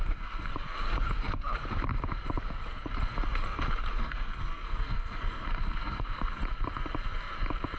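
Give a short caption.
Talaria Sting electric dirt bike ridden over a rocky dirt trail: steady riding noise with many small knocks and rattles from the bumps and gravel, over a low wind rumble on the microphone.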